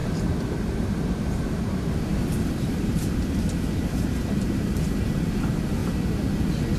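Steady low cabin rumble of an Airbus A380-861 rolling on the ground, its Engine Alliance GP7200 engines running evenly, with a few faint ticks near the middle.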